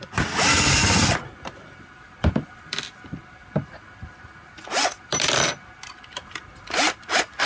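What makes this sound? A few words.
cordless drill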